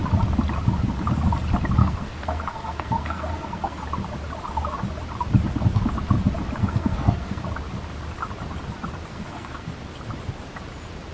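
Small clicks and rustles of a swimbait Alabama rig being handled, over low bumps of water against a kayak hull; the sounds grow quieter toward the end.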